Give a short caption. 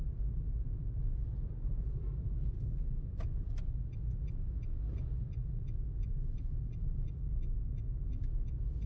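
Car driving at low speed, heard from inside the cabin: a steady low rumble of engine and tyre noise.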